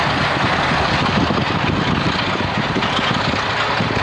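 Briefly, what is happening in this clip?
Baldwin diesel switcher locomotive's engine running as it moves its train along the track.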